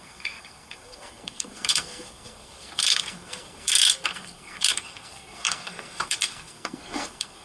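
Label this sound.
ratchet wrench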